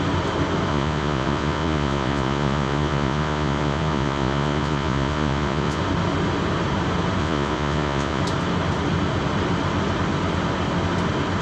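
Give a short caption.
Steady, unbroken drone of a boat's machinery running, with a constant low hum under an even rushing noise.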